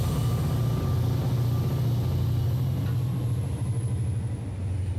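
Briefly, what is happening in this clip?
Norfolk Southern EMD SD40-2 diesel-electric locomotives pulling a train past at close range. The engines' deep drone grows louder and rises in pitch as the units come by.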